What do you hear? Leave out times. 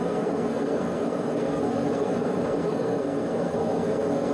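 Propane furnace burner running with a steady, even rushing noise while aluminium cans are melted.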